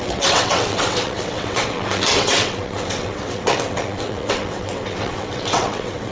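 Kitchen handling clatter: scattered knocks and clicks as things are moved about at the counter, the loudest clack near the end, over a steady low appliance hum.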